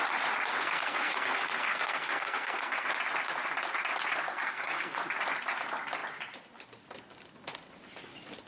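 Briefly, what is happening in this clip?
Audience applauding.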